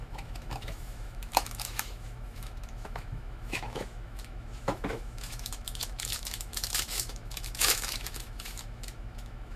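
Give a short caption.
Trading card hobby box and packs being handled and opened by hand: crinkling and tearing of packaging with scattered sharp clicks and rustles.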